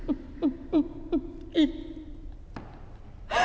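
A soprano's voice makes short, soft, falling gasps of laughter, about three a second, dying away. After a pause a loud burst of laugh-like vocalizing breaks out near the end.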